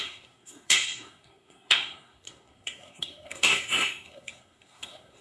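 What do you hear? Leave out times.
Close-up eating sounds of duck meat and rice eaten by hand.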